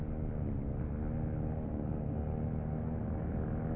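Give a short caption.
Motorcycle engine running under way.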